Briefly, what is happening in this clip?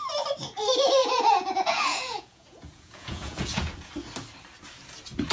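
A toddler laughing in bursts.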